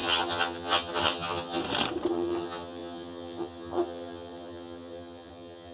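Crackling plastic and cardboard as a trading card's packaging (a clear plastic bag, a rigid toploader and a cardboard insert) is handled and opened: a quick run of small clicks and crinkles for the first two to three seconds, then near quiet with two faint taps.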